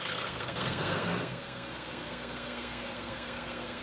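Kubota multi-cylinder engine just after starting, running unsteadily at raised speed for about a second and a half, then settling to a steady idle.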